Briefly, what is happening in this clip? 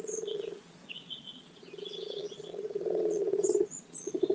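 Common frogs (Rana temporaria) croaking in a pond.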